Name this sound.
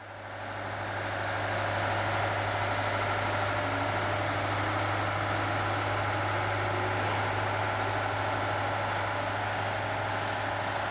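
engine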